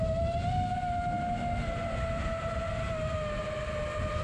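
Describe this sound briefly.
FPV quadcopter's electric motors and propellers whining, heard from the onboard camera over rumbling wind noise. The pitch holds fairly steady.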